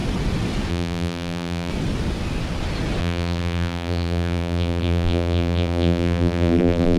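Low rumble of distant thunder under stormy wind, swelling about seven seconds in. A blackbird sings a few high notes in the middle, then a quick run of about six sharp notes.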